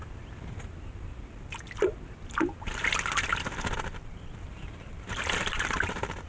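White-naped jay bathing in a shallow rock pool: two bouts of wing-flicking splashes, each about a second long, the first about two and a half seconds in. A few short sounds falling in pitch come before and after the splashing.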